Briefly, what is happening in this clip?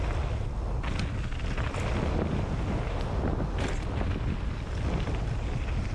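Wind rushing over a helmet-mounted microphone on a fast mountain-bike descent of a dirt trail.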